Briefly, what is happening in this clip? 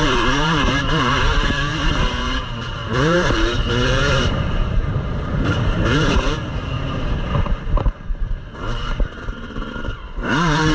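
Yamaha motocross bike's engine under hard riding, its pitch climbing and falling again and again as the throttle is opened and rolled off, with brief drops where it is shut off.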